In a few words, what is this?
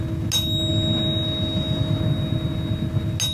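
sound-healing instrument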